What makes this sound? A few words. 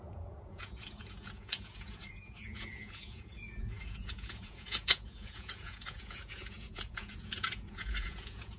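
hammer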